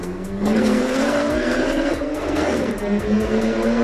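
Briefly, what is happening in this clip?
BMW sedan accelerating hard down a drag strip.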